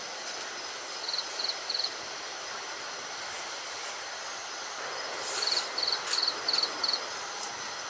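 Night-time insect chorus, a steady high trill of crickets. Over it come short, evenly spaced chirps: three a little after half a second in, then a run of five about five and a half seconds in.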